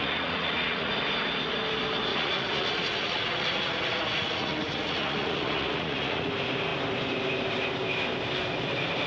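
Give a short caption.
Airbus A330-300 airliner's twin jet engines on final approach, a loud steady rumble with a whine.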